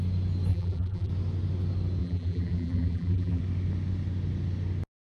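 A steady low mechanical hum at a constant pitch. It starts abruptly just after the beginning and cuts off abruptly shortly before the end.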